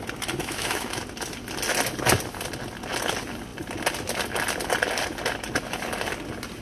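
Plastic bag of brown sugar crinkling and rustling as it is handled and opened, with a sharper crackle about two seconds in.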